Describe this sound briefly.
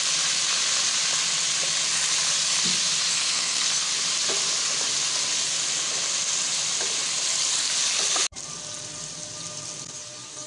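Cubed potatoes frying in hot oil with onions in a cooking pot: a loud, steady sizzle.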